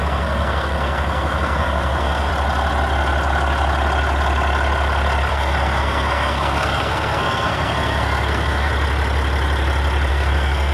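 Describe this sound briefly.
Caterpillar 3406E inline-six diesel in a 1998 Peterbilt 379EXHD idling steadily, a deep, even low rumble.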